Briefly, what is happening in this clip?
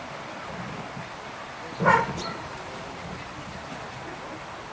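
A dog barking in single short barks, spaced irregularly.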